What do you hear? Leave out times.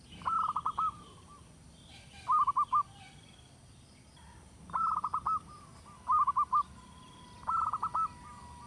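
Zebra dove cooing.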